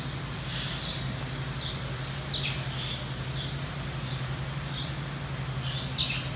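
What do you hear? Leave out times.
Small birds chirping, many short high calls scattered throughout, over a steady low hum.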